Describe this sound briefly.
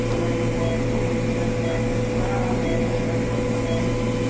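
Steady electrical and mechanical hum of hospital room equipment.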